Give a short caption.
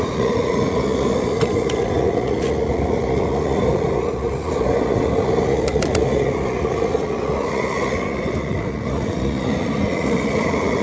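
Steady roar of the propane burner firing under an R&V Works Cajun seafood boiler, with a few light clicks now and then.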